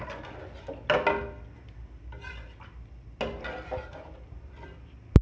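Metal cooking pot and utensils clanking a few times, each knock ringing briefly, then four sharp loud clicks in quick succession near the end.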